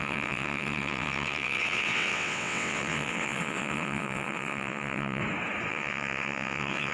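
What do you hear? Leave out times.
Road traffic heard from a moving car: a steady rush of tyre, wind and engine noise as it passes close beside a truck, starting abruptly a moment in.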